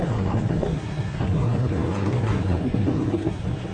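Fire engine running steadily with a low, even rumble, mixed with wind buffeting the microphone.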